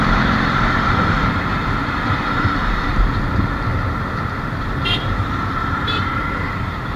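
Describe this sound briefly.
Riding noise on a Suzuki Gixxer FI ABS single-cylinder motorcycle in city traffic.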